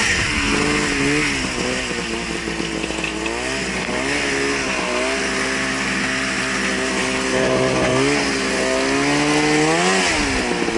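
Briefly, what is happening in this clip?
Ski-Doo snowmobile's 800 two-stroke engine revving up and easing off again and again while the sled is ridden.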